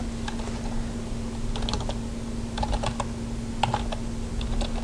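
Computer keyboard being typed on: faint scattered keystrokes in short irregular runs, most bunched together near the end, over a faint steady hum.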